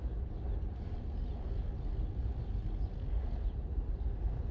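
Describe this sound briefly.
Steady rumble of wind and road noise on the microphone of a camera riding on a moving bicycle.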